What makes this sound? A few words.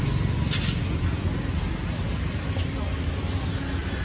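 traffic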